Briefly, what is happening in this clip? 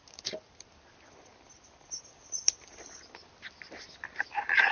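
A small fire of split kindling sticks crackling, with scattered sharp pops.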